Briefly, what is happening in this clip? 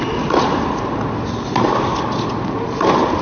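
Tennis rally on an indoor hard court.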